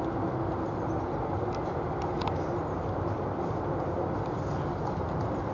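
A horse-drawn carriage moving over a sand arena: a steady rumbling noise, with a few faint clicks about one and a half seconds in.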